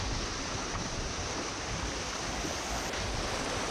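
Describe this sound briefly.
Rushing whitewater of a river in spring flood, with wind buffeting the microphone in a gusty low rumble.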